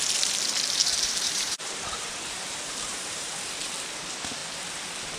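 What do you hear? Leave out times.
Steady rush of falling and running water, a hiss with no separate events.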